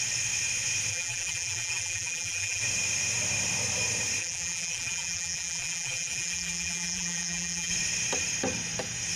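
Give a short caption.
Compressed air hissing steadily from an air nozzle into a homemade soda-bottle smoker taped to a diesel truck's tailpipe, pushing cigar smoke through the exhaust for a smoke test to find an exhaust leak. The hiss is high-pitched and unbroken.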